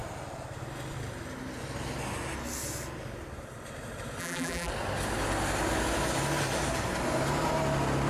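Motorcycle engine running at low speed in wet traffic, with tyre and spray noise from the rain-soaked road; it grows louder over the second half.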